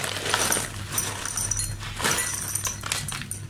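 Dry cat food kibble poured from a plastic bag into a bowl, the pellets rattling and clinking against the bowl and each other.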